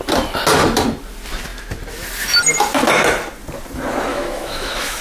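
Clicks and knocks of kitchen items being handled on a counter. The loudest comes about three-quarters of a second in, and a cluster follows around three seconds in.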